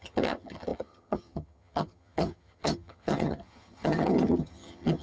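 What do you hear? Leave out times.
Hatchet splitting dry kindling: a quick run of sharp chops and cracking wood.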